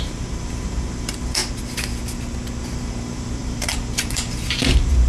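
Scissors cutting through a cardboard toilet paper roll: a handful of separate snips, the loudest about a second in and near the end.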